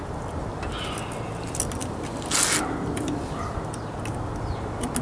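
Small clicks and handling noises as plastic wiring-harness connectors are pushed onto the terminals of a washer's water inlet valve solenoids, with a short rustle a little under two and a half seconds in, over a steady low background noise.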